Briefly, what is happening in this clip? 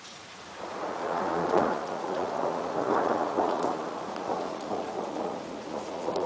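Steady rain hiss.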